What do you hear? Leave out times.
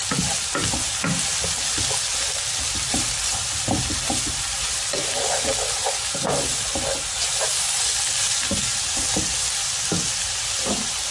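Shredded cabbage, carrot and onion sizzling in a hot pan as a slotted wooden spatula stirs and turns them, with a steady hiss and scattered knocks and scrapes of the spatula against the pan, a few of them sharp and loud.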